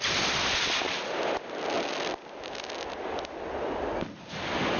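Black-powder skyrocket lifting off: a sudden loud whoosh of its motor just after the start, loudest for about a second, then a rushing hiss that eases as it climbs.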